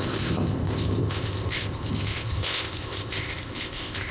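Plastic bag wrapping crinkling as it is handled, a quick irregular run of short crackles.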